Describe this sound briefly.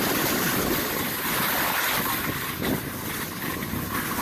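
Skis sliding and scraping over snow while skiing downhill, with wind rushing on the microphone; a steady hiss that swells and eases.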